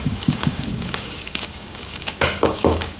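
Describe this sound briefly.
Reformed gym chalk being crumbled and crushed by hand, with loose chalk powder sifting down: irregular dry crunches and crackles.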